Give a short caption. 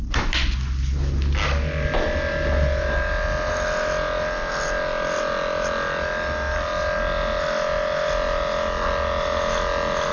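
A few sharp clicks as a new blade is fitted to an electric dog clipper.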